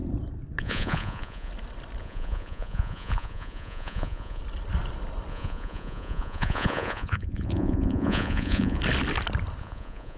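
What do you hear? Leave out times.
Rough surf churning over a shallow lava reef, whitewater splashing and gurgling around a camera held at the waterline, with louder surges now and then.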